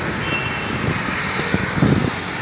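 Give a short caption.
Road traffic going past: a steady wash of engine and tyre noise.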